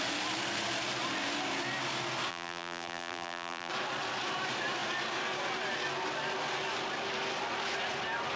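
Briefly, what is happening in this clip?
A field of dirt-track modified race cars running laps together, several V8 engines revving up and down at once as the cars go into and out of the turns.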